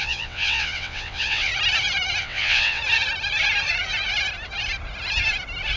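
A large flock of birds calling together: a dense, continuous chorus of overlapping, wavering high calls.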